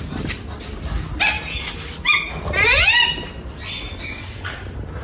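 Pug whining in a few short, high cries; the loudest, about three seconds in, dips and then rises in pitch.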